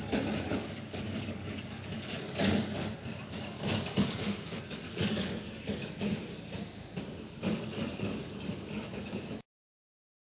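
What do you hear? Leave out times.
A vehicle running, with a steady low hum under continuous rattling and clatter.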